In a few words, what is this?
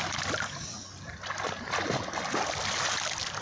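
water splashing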